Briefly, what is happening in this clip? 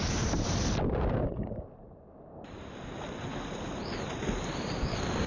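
Loud rushing whitewater from big river rapids, with waves crashing and splashing over a kayak close to a helmet or boat-mounted action camera.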